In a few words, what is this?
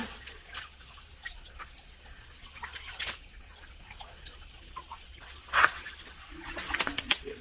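animal call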